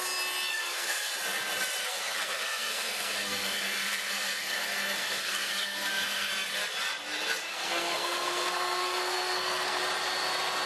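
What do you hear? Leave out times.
Power tool working wood, a steady loud rasping noise throughout.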